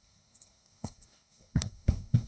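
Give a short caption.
Lip pops and mouth smacks of a man puffing on a lit cigar: a few scattered clicks.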